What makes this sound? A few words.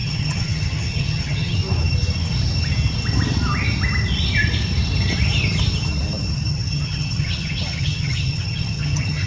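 birds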